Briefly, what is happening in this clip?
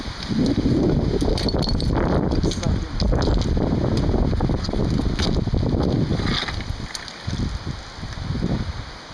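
KTM 380 EXC two-stroke dirt bike engine revving in uneven bursts, the throttle blipped on and off as the bike is worked up steep loose rock.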